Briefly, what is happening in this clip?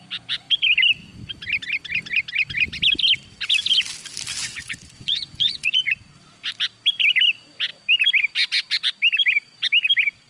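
Sooty-headed bulbul (kutilang) singing: a long run of short, bubbly whistled phrases, repeated over and over, with a few fast trills mixed in.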